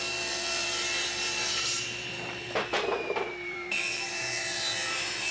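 Table saw running and cutting sheet plywood and walnut, a steady motor hum with the hiss of the blade in the wood. About two and a half seconds in there is a short break with a few sharp wooden knocks.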